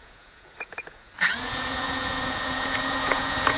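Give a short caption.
DJI FPV drone's electric motors and propellers spinning up suddenly to a steady whine.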